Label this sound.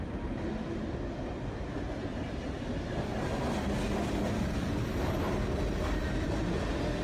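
freight train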